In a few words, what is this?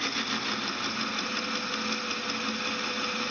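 lathe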